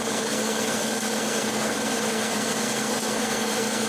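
Steady hum and rushing air noise from running lab equipment and ventilation, with a constant low tone and a couple of faint ticks.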